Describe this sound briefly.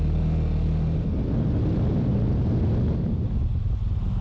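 Suzuki Thunder GSX250 motorcycle engine running under the rider while riding.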